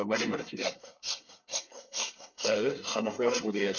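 A green plastic bag crinkling and rustling in short strokes as it is handled.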